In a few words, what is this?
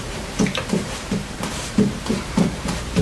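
juggling balls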